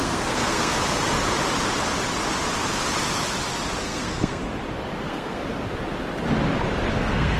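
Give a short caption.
Ocean surf breaking and washing up the beach, a steady rushing, with wind on the microphone.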